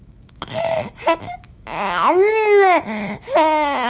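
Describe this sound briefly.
Infant crying: a few short whimpers.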